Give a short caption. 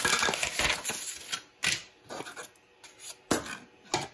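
3D printer humming steadily.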